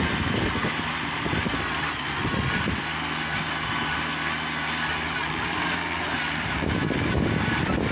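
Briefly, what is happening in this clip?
Compact tractor's diesel engine running steadily while pulling a tine cultivator through dry soil.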